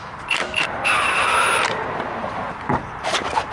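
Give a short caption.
Cordless impact wrench spinning lug nuts off a wheel: a few sharp clicks.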